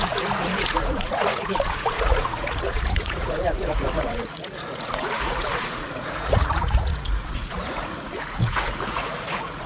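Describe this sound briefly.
Shallow, muddy river water sloshing and splashing as a seine net is dragged through it by people wading.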